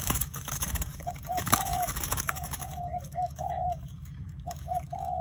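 Caged zebra dove cooing: three phrases of a few short staccato notes running into longer rolling coos, all at much the same pitch. A low steady hum lies underneath, and a few sharp clicks come in the first two seconds.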